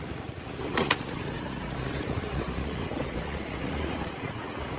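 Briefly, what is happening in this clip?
Honda scooter's small single-cylinder four-stroke engine running at riding speed, with wind buffeting the phone's microphone.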